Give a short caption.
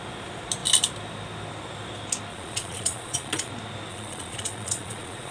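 Light metallic clicks and clinks from a copper-pipe flaring tool's steel clamp bar being handled.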